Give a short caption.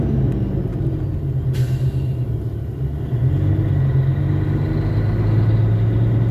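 Vehicle engine droning steadily with road noise, heard from inside a moving cab.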